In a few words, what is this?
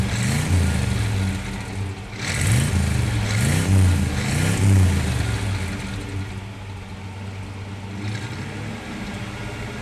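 truck engine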